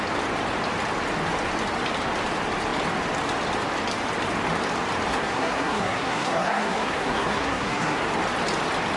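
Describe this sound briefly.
Heavy rain falling steadily on wet stone paving slabs, splashing into shallow pooled water, with scattered individual drop ticks.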